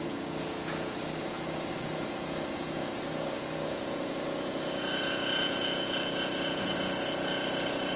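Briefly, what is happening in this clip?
Mini CNC wood lathe running: a steady spindle motor hum.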